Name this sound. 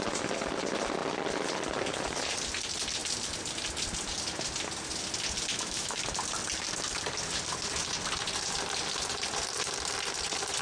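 rain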